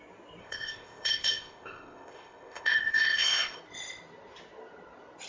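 Metal spoon clinking against a metal kadai as mustard seeds are tipped in for tempering: about seven ringing metallic taps, the loudest a little after two and a half seconds in.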